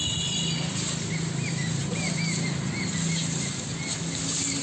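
A small bird chirping, a run of short curving notes two or three a second, starting about a second in, over a steady low rumble.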